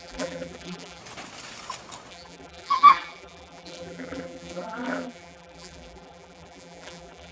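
Gray wolves crying out: a sharp, high yelp about two and a half seconds in, the loudest sound, then a short wavering whine about two seconds later.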